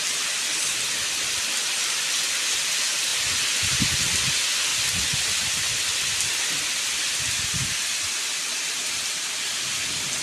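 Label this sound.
rain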